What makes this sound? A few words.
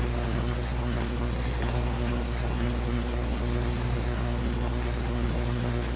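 electrical hum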